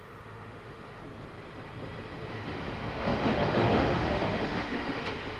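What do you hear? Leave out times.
KiwiRail diesel locomotive passing.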